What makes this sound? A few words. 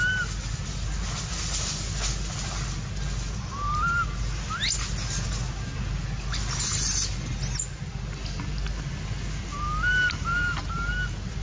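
baby monkey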